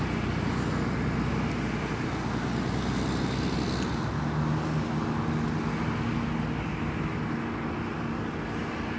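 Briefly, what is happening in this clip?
Steady highway traffic: cars and trucks passing.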